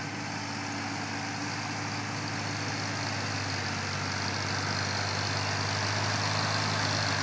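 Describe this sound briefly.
Sonalika DI 740 III tractor's diesel engine running steadily under load as it works a rotavator through a flooded paddy field.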